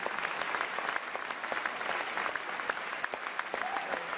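A large theatre audience applauding: dense, steady clapping from many hands, with no let-up.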